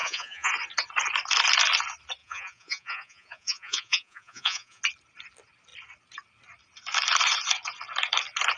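A person crunching and chewing Funyuns onion-flavoured corn rings. There are two spells of dense crunching, one at the start and one about seven seconds in, with scattered single crunches between them.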